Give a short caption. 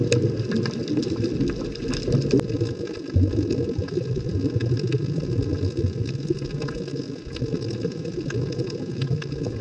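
Underwater sound picked up by a submerged camera on a rocky seabed: a steady low rush of moving water, with scattered faint clicks.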